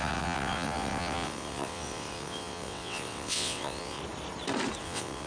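A green plastic tub knocking and clattering on riverbank stones as it is set down, loudest a little after four seconds in, after a few lighter knocks. Earlier a low rustling noise dies away about a second in, and faint bird chirps are heard.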